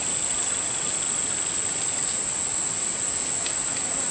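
A steady, unbroken high-pitched drone of insects.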